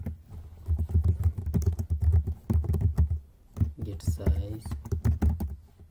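Fast typing on a computer keyboard: a steady run of key clicks with a brief break past the middle.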